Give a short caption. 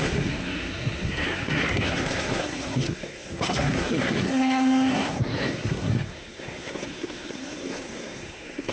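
Mountain bike being ridden over a dirt trail: steady rushing tyre and wind noise with frequent knocks and rattles from the bike over rough ground.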